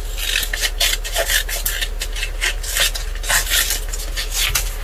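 Scissors cutting through a sheet of colored paper: a run of short, quick snips with paper rustling between them, over a low steady hum.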